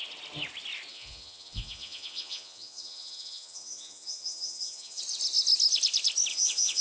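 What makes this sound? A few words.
insects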